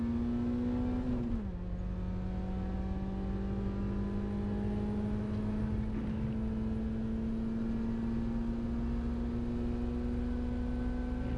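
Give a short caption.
Car engine heard from inside the cabin at full throttle, its pitch climbing.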